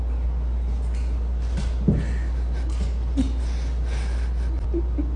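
A dog rolling and scrambling on a hardwood floor: a soft thump about two seconds in, a smaller one a second later, and a few short snorts near the end, over a steady low hum.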